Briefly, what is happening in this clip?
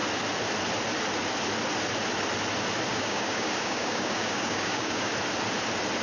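Waterfall rushing steadily.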